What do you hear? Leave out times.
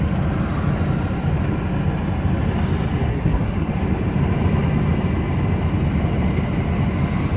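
Steady low rumble of an idling diesel engine, heard from inside a truck cab.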